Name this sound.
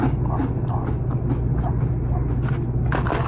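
cereal crunching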